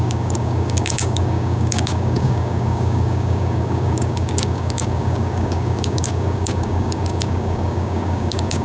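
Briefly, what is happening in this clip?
Dry, ripe Tecoma stans (yellow bells) seed pod crackling in short, sharp clicks as fingers pry it open along its seams.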